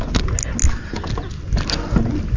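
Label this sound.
fishing reel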